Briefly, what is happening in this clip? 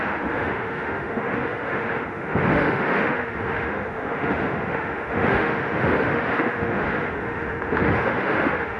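Wind buffeting the microphone in repeated gusts over a steady wash of sea noise.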